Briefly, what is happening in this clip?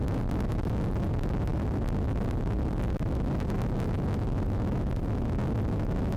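Airbus A330 jet engines at takeoff power, heard from inside the cabin beside the wing during the takeoff roll: a loud, steady low rumble.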